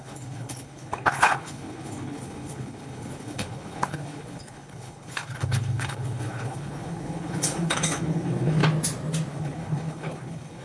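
Metal motorcycle front-fork parts clinking and knocking as they are handled. Near the end a cluster of sharp clinks as a steel rod is worked inside the fork's bottom tube against the oil seal. A low steady hum comes in about halfway.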